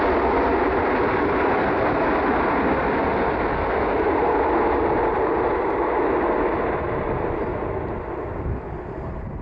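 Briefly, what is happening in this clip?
Jet engines of an Airbus A320-214, CFM56 turbofans, roaring as the airliner touches down and rolls out on the runway.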